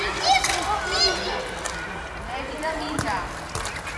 Bindermichl Tunnel, Linz, Austria - Kids kicking footballs around between concrete walls
Lots of evening activity in this park, where basketball, volleyball, mini-football, skateboard pitches have been setup between the concrete wall of this roundabout design.
8 September 2020, 19:11